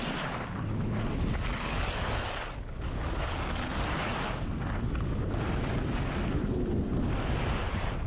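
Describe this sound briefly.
Wind rushing over the microphone of a camera carried down a groomed ski piste.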